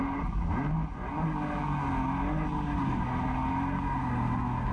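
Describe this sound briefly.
Jet ski engine running under way, its pitch rising and falling again and again as the throttle and hull load change, over rushing wind and water.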